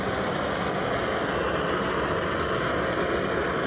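Handheld blowtorch burning steadily, its flame held against a magnesium oxide board face: an even, unbroken hiss.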